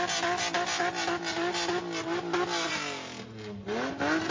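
A Toyota 2JZ 3.0-litre inline-six in a Datsun drift car is held at high revs with a rapid stutter during a tyre-smoking burnout. About three seconds in the revs fall away briefly, then climb sharply again near the end.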